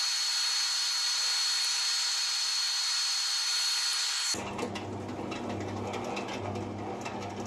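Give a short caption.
Small benchtop disc sander running free with no workpiece on it: a steady high hiss with a thin constant whine.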